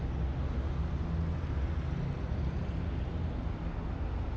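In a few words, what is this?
traffic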